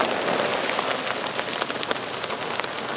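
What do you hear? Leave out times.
A car tyre rolling over and flattening a sealed bag of cheese puffs.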